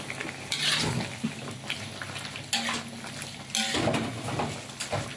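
Metal ladle stirring vegetable soup in a wok, knocking and scraping against the pan several times, about once a second.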